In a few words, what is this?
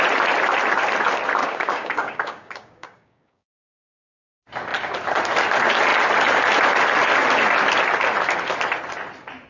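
applause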